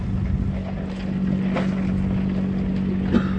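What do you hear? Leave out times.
A boat motor running steadily as a low, even hum, with wind on the microphone and a few faint ticks from handling gear.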